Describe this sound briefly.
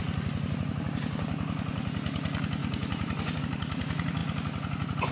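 Tractor engine running steadily with a fast, even chugging as it hauls a trailer loaded with sawn timber.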